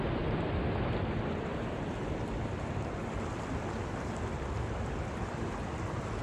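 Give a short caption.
Steady rush of a fast-flowing river current.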